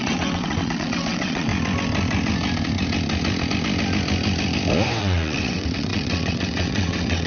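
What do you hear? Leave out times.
Husqvarna 572XP 70cc two-stroke professional chainsaw running steadily on a test run after a full rebuild of its damaged parts.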